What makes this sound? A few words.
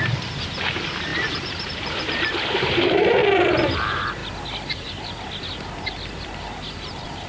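elephant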